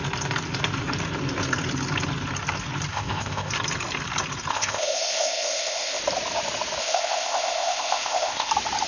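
Water poured from a small metal pot into a large plastic jug, filling it. In the second half a tone from the filling jug comes in and climbs slowly in pitch as the water level rises.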